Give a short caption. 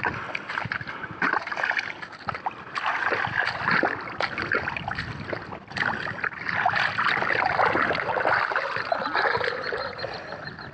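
Shallow muddy water splashing and sloshing as a person wades and digs by hand in the mud under a log for a crab hole.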